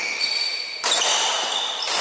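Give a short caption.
Badminton rally.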